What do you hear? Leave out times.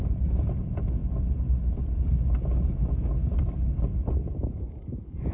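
A vehicle driving on a rough gravel track.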